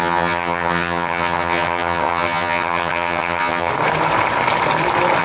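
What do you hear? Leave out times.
Water boiling in a metal pot of corn on the cob, squash and peanuts in their shells: a steady bubbling crackle and hiss with a thin steady tone underneath.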